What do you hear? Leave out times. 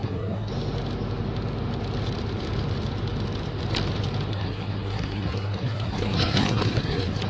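A vehicle's engine running with road noise, heard from inside the vehicle as it pulls away and drives on in traffic.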